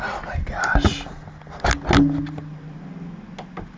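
A man's voice muttering indistinctly under his breath, then two sharp knocks close together about two seconds in.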